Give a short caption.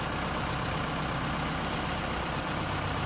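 Launch tractor's diesel engine idling steadily, with no change in speed.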